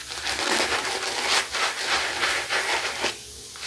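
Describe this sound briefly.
Pearl Flexi adjustable double-edge safety razor, with a Gillette Winner Stainless blade on its fourth and final use, scraping through two days' stubble under lather. The strokes are short and crackly and come in three runs with pauses between them, plus a few sharp clicks.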